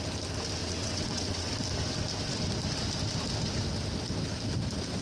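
Motorboat engine running steadily under way, with water rushing against the hull in an even hiss.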